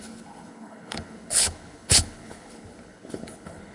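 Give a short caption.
Mechanical pencil (Pentel Graph Gear 1000) scratching on sketchbook paper in quick, irregular strokes, with a few louder swishes of a hand sweeping across the page.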